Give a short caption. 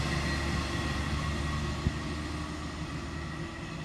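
SA132 diesel railcar (PESA 218M) approaching and passing close by.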